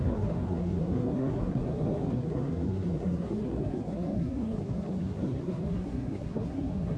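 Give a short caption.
Thunderstorm.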